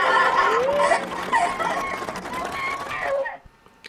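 Laughter mixed with high-pitched voices. It stops shortly before the end.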